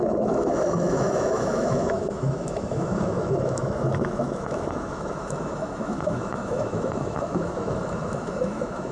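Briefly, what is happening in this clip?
Scuba diver's breathing underwater.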